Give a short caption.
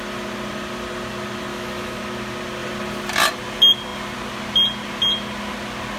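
Simplex fire alarm control panel keypad beeping with each key press.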